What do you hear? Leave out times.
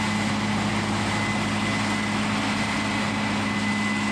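A John Deere tractor's engine running, heard from the cab.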